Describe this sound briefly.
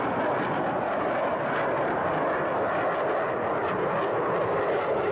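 Eurofighter Typhoon's twin Eurojet EJ200 turbofans at full power with the afterburner lit: loud, continuous jet noise whose pitch sweeps up and down as the fighter moves around the sky.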